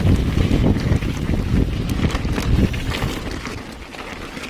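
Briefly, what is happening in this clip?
Wind rushing over the microphone of a camera riding a YT mountain bike at speed down a rough gravel and rock trail, mixed with the rumble and rattle of the tyres and bike over loose stones and the odd sharp knock.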